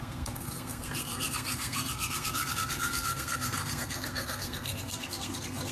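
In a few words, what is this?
toothbrush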